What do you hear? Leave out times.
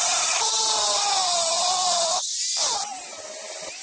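Angle grinder grinding the rusty steel face of a forged hammer head.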